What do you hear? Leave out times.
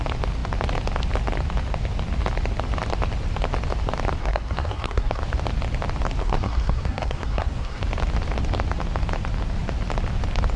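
Light rain pattering, with many small sharp drops landing close by at irregular moments over a low steady rumble.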